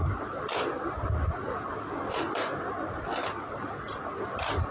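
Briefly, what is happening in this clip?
Irregular sharp clicks and taps, about a dozen, spaced unevenly: bead-chain chromosome model pieces being picked up, set down and pressed onto a whiteboard by hand, over a low handling rumble.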